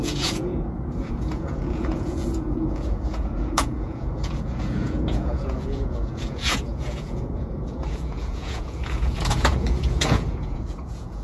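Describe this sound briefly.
Scattered sharp plastic clicks and knocks as motocross knee braces and boot buckles are handled and unfastened, over a steady low rumble.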